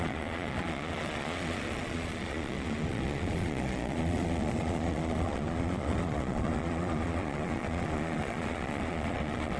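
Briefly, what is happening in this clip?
Ocean surf breaking on a sandy beach.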